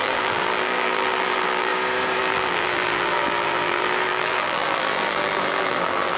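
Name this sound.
snowmobile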